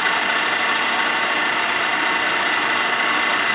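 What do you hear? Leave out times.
Ikeda RM-1175 heavy-duty radial arm drill press running with its spindle on power feed: a steady gear whine and hum from the spindle drive and feed gearbox.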